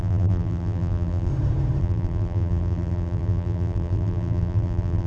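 Charter fishing boat's engine running steadily at low speed, a loud, even low drone.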